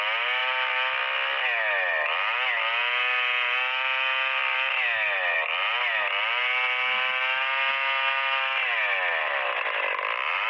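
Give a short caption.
STIHL 070 two-stroke chainsaw rip-cutting a Merbau log along the grain, its engine speed sagging under load and picking back up again and again as the bar is worked forward and back through the cut.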